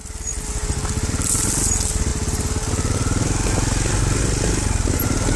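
Trials motorcycle engine running at low speed while the bike picks its way down a rocky trail, fading in at the start. There is a brief hiss about a second in.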